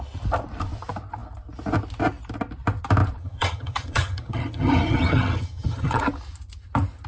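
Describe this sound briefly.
Hands fitting a chin strap onto a hard plastic football helmet: irregular clicks, taps and knocks of the straps and buckles against the shell, with rustling of the straps in between.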